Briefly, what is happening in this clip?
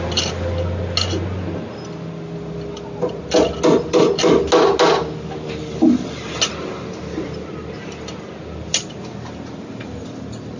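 Steel rebar and stirrups of a reinforcement cage clinking as binding wire is tied on with pliers.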